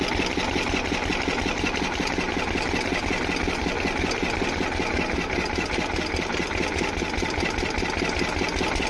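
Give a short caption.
Small stationary diesel water-pump engine running steadily with an even, rapid beat, its fuel supply fault cleared so it runs without faltering.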